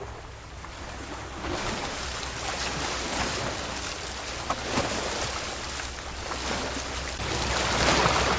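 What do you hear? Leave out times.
Ocean surf breaking and washing on a beach, the noise swelling and ebbing.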